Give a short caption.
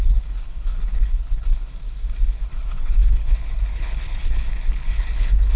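Downhill mountain bike's knobby tyres rolling fast over a dirt forest trail, buried under a heavy, gusting wind rumble on the action-camera microphone.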